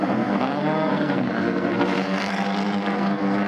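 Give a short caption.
Engines of several Fiat race cars revving and passing, several at once, their pitch rising and falling as they go by.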